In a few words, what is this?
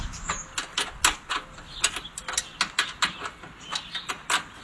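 hand tools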